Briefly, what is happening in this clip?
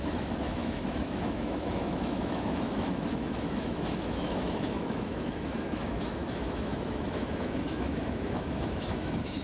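Freight cars of a long CSX manifest train rolling past.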